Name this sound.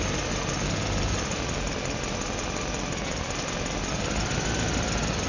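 truck engine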